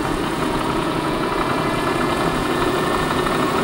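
Safir-5 turbojet's electric starter motor spinning the engine's compressor shaft at a steady speed, a faint even hum. The starter is engaged and under load, drawing about 63 amps through a PWM speed controller.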